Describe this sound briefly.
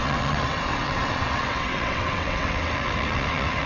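Ranger electric heat gun switched on and running steadily, its fan blowing with a constant hum.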